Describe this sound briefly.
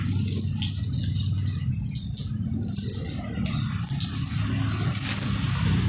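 Garden hose spraying water over a soaped bicycle frame to rinse it, with water splashing and dripping, over a steady low hum.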